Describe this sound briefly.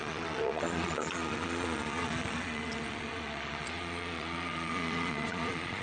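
Volvo 360 crawler excavator's diesel engine and hydraulics working as it digs and dumps soil.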